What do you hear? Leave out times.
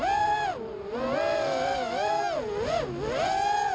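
Racing quadcopter's brushless motors and propellers whining, the pitch swooping up and down rapidly with each throttle change, with a few longer held high stretches.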